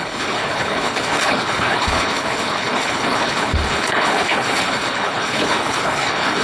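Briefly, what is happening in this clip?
Scattered sharp clicks and taps, about six of them, as pliers and copper magnet wire are handled at a small motor's stator, over a steady background hiss.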